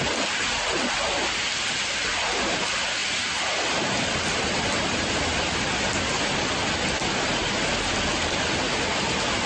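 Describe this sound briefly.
Steady rain falling on a wet concrete yard, an even hiss of drops splashing on the flooded pavement.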